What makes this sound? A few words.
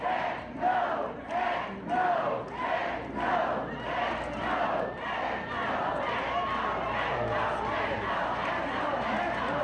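crowd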